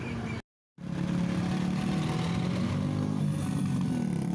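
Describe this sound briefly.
Passing road traffic: motorcycles, cars and light trucks drive by with engines running and tyres on the road.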